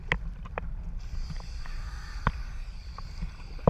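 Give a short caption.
Scuba diver's breathing heard underwater through a camera housing.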